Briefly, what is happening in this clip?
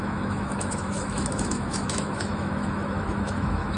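Craft knife blade scraping and slicing into a dry bar of soap: a continuous crisp crackle of many small cuts as thin flakes and shavings come away.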